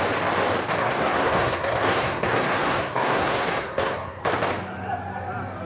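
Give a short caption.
A long string of firecrackers going off in a dense, continuous crackle.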